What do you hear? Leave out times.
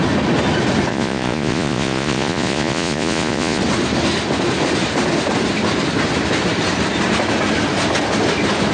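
Freight cars passing at speed close by: steel wheels running on the rails with a steady rumble and a rapid clickety-clack of wheels over the rail joints.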